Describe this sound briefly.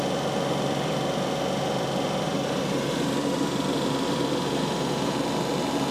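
Denyo 18 kVA silent diesel generator set, its three-cylinder diesel engine running steadily.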